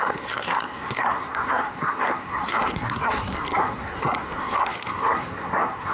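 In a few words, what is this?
dog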